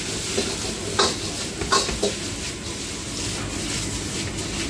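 Steady hiss of kitchen burners and steam, with a few metal knocks about one and two seconds in as boiled rice is tipped from a wire skimmer into a large steel pan.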